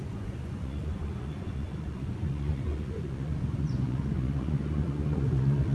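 Low engine rumble of road traffic, growing louder over the second half as a vehicle draws near.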